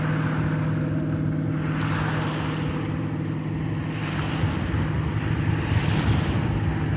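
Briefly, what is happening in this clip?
Wind buffeting the microphone and river water lapping against a concrete edge.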